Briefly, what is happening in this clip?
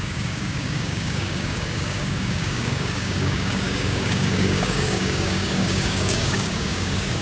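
Steady outdoor background noise: a low rumble with an even hiss, slowly growing louder, with a couple of faint short high chirps.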